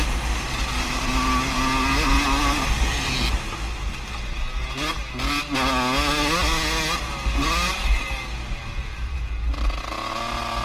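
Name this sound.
motorcycle engine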